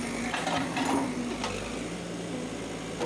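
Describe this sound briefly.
Caterpillar backhoe loader's diesel engine running steadily under hydraulic load as the arm digs out and shakes a tree stump, with scattered knocks and cracks of roots and soil.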